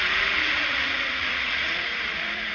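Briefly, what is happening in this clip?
Snowmobile engine under way, its pitch slowly sinking as it eases off.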